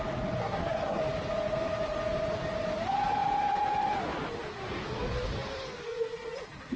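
Motors of a 7-inch FPV quadcopter (Brother Hobby Avenger 2806.5, 1300kv on 6S) whining steadily. The pitch steps up about three seconds in as the throttle rises, then drops back and wavers, dipping briefly near the end.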